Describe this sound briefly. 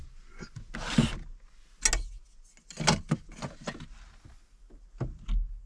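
Gear being shifted about inside a truck-bed topper, with a hand on a plastic storage drawer unit: irregular knocks and clicks and a few short sliding scrapes.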